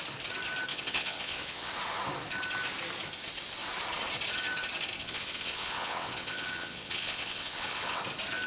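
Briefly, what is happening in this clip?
Vertical packing machine bagging dog-food pellets.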